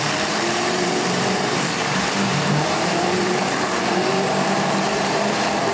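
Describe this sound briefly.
Several demolition-derby trucks' engines running and revving at once, their pitches rising and falling over one another.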